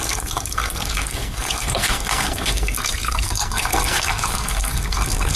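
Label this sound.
draining liquid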